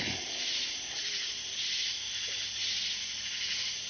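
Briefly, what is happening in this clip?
Night-time chorus of crickets: a steady, high-pitched, unbroken shrill.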